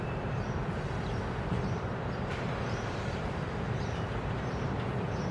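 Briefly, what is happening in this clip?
New York City Subway train approaching on an elevated line.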